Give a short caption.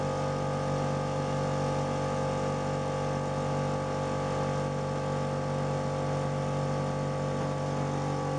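Parkside 24-litre oil-lubricated piston air compressor running steadily on its first run, a constant droning whine as it pumps up its empty tank.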